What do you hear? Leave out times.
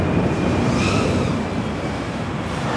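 3.5-inch micro FPV quadcopter's brushless motors and propellers whining over rushing wind noise, the whine surging and gliding up and down in pitch with the throttle during freestyle flying.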